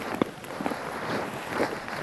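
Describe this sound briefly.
Footsteps of a person walking through grass, soft irregular steps with rustling.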